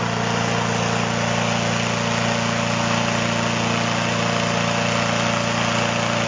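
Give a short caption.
Petrol-engine hot-air balloon inflator fan running steadily at a constant speed, blowing air into the envelope during cold inflation.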